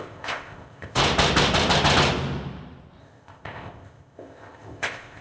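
A fist pounding on the frosted glass panel of a wooden double door, rattling it: a few single knocks, then a rapid flurry of blows about a second in, and more bangs near the end.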